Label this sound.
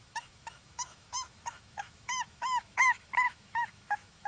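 puppy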